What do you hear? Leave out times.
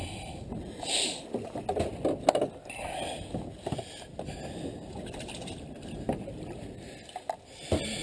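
Sea water lapping and splashing against the fiberglass hull of a drifting center-console fishing boat, over a steady low rumble, with a few short knocks on the boat.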